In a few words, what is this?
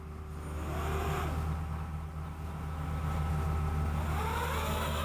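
quadcopter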